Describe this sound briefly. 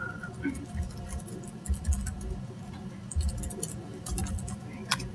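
Typing on a laptop keyboard.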